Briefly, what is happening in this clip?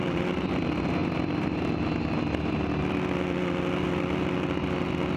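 Quadcopter's electric motors and propellers whirring in a steady hum, heard from the camera on the craft itself.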